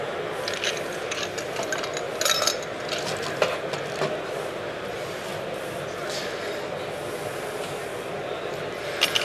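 Scattered light clinks and taps of a metal cocktail shaker and glassware being handled on a bar top, the sharpest about two seconds in, over a steady murmur of voices in a busy hall.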